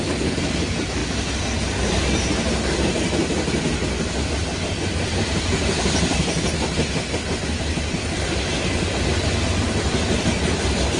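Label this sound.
freight train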